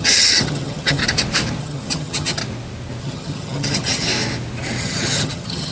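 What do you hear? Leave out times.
Marker pen drawing lines on paper.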